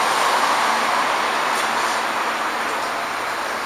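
Steady rushing background noise with no distinct events, strongest in the middle range.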